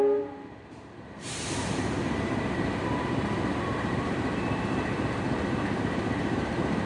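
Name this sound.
locomotive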